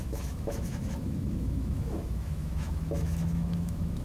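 Dry-erase marker writing on a whiteboard: faint, scattered scratching strokes over a low steady room hum.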